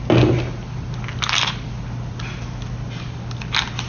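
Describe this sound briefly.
Plastic case of a Ridgid 18-volt drill battery pack creaking, clicking and scraping as it is squeezed and wiggled by hand to work its halves apart. The sounds come in bursts.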